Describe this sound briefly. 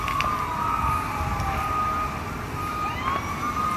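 Emergency vehicle sirens wailing, their pitch sliding slowly down and back up in overlapping glides, over a steady low rumble.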